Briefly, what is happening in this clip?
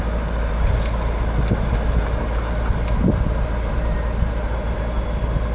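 JCB 3DX backhoe loader's diesel engine running steadily under load while it digs and loads earth, a continuous low drone.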